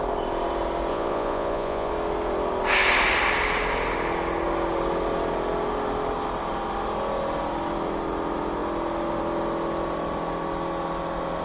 Museum of Contemporary Art, Zagreb, Croatia - acousmatic noise